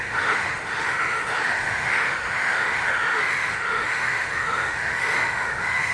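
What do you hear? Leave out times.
Din of a large flock of birds calling over one another, a dense, unbroken chatter that holds steady throughout.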